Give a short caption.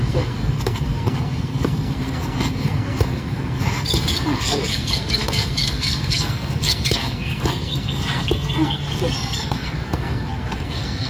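Boxing gloves striking focus pads in scattered single smacks, over a steady low background rumble.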